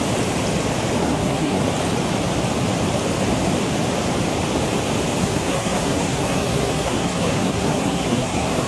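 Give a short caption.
Fontan Geyser jetting steam and water.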